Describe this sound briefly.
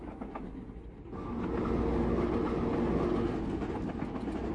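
A passenger train passing with a steady rumble and the clickety-clack of wheels over rail joints.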